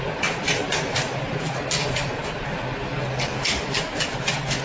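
Light, irregular clicks and taps over a low steady hum, the loudest tap about three and a half seconds in.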